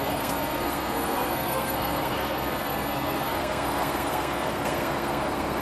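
A large vehicle engine idling steadily, a low, even drone.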